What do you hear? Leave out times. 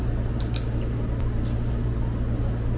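Scattered light clicks and clinks of a fork and dishes on a tray-top meal over a steady low room hum.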